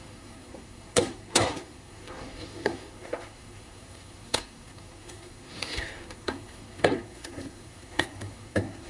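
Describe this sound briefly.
Plastic clicks and knocks from a TP-Link TD-W9970 router's circuit board being handled and seated back into its plastic case: about a dozen sharp taps at irregular intervals, over a faint steady hum.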